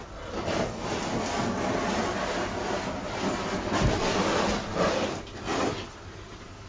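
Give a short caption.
Sponge wiping and scrubbing over the PVC tube of a Seahawk 2 inflatable boat.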